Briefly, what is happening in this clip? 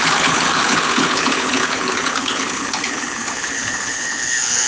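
Model BLS RBDe 4/4 train running along the layout track: a steady rolling rattle of the wheels with fine clicks and the hum of its motor.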